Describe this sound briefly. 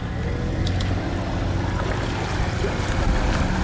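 Steady low hum of a motor running, with wind noise on the microphone.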